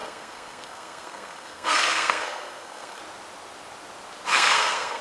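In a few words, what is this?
breathing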